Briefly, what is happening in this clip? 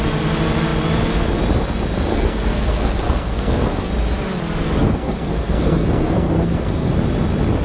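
3DR Solo quadcopter's motors and propellers humming in flight, with strong wind gusts buffeting the microphone.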